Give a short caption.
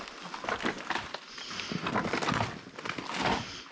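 Footsteps crunching and scraping over broken plaster and brick rubble, with irregular knocks of debris shifting underfoot.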